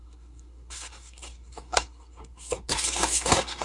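Tarot cards being handled and shuffled: a few faint slides and clicks, then a quick run of rapid card flicks in the last second.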